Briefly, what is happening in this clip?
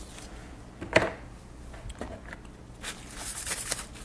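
Handling noises from a pocket computer being put back together.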